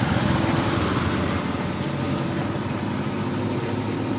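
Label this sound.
rumble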